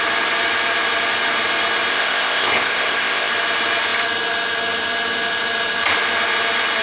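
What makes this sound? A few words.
lathe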